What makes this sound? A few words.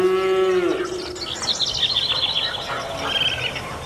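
chicken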